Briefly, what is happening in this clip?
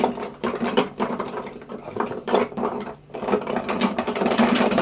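Long bar spoon stirring ice in a tall glass of gin and tonic.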